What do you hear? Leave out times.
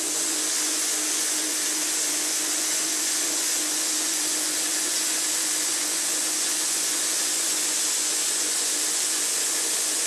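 Electric forage chopper used for grinding corn, running at speed: a loud, steady hum over a constant rushing hiss.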